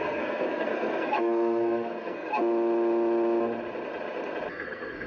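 Remote-control semi truck's air horn sounding twice, a short blast about a second in and a longer one just after, over a steady engine sound.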